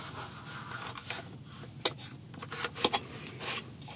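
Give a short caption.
Cloth rubbing over the plastic body of a Panasonic AVCCAM camcorder in short wiping strokes.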